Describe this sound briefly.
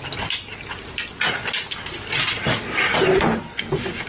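Close-miked chewing of grilled shish-kebab beef.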